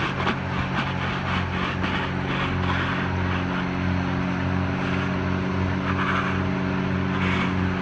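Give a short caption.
Heavy engine running at a steady speed, with a constant drone of several low pitches. Short, irregular scraping strokes from hand tools on the wet concrete come and go over it.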